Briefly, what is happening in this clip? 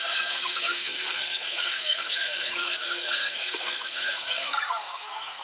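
Corded electric drill spinning a wire brush against a motorcycle's steel muffler, scrubbing off rust and dirt: a steady motor whine over a scratching hiss.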